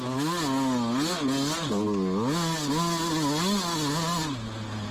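Dirt bike engine revving up and down over and over as the throttle is worked, then holding a steady lower note near the end.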